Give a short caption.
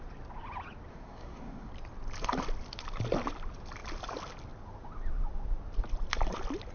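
A hooked trout splashing at the water's surface close to shore.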